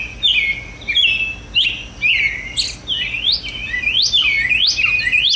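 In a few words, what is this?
birds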